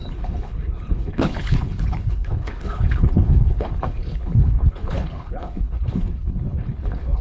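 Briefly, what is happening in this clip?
Wind buffeting the microphone and choppy water slapping against the hull of a bass boat: an uneven low rumble that swells and dips.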